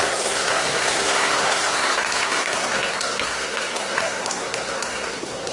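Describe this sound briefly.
Audience applauding in a school hall, many hands clapping.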